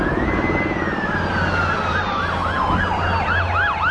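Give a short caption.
Police motorcycle sirens approaching.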